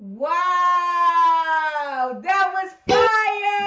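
A person's long, high-pitched excited vocal cry, a held 'whoo'-like squeal of about two seconds that falls slightly in pitch near its end. Two shorter cries follow about a second later.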